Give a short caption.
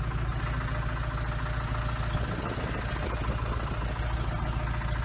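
The backhoe's John Deere 4045D four-cylinder diesel engine idling steadily.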